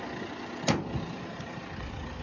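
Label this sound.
excavator engine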